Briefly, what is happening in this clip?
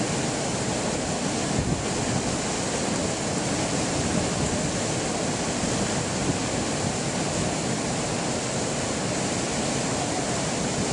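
River water pouring over a low weir and churning in the pool below: a steady, loud rush.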